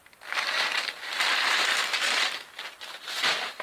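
Dry craft materials rustling and crinkling as they are handled and moved about on the table, in uneven clusters, with a sharp crackle near the end.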